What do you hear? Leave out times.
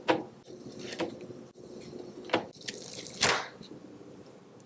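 Baked ladyfinger cookies being peeled by hand off parchment paper: a handful of short crackles and taps.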